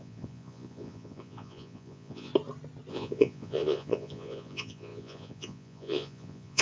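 A person chewing and biting a snack close to the microphone: irregular soft crunches and mouth clicks, mostly from about two seconds in, with one sharper click near the end, over a faint steady hum.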